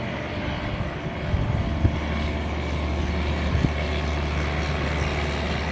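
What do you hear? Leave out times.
Propeller engine of a single-engine banner-towing plane passing overhead.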